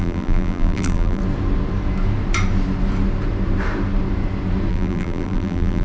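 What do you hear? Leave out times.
Small Knipex pliers clicking and tapping as their jaws are set on a chrome shower arm and a toilet cistern's hose fitting: about half a dozen sharp, scattered metal clicks over a steady low hum.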